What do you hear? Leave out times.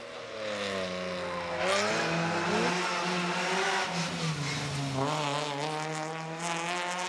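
Rally cars' engines revving hard as one car after another drives the stage. The pitch climbs and drops again and again as the drivers work through the gears.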